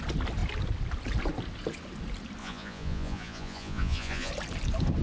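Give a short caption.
Wooden paddle stirring and splashing river water beside a small wooden boat, with irregular water splashes.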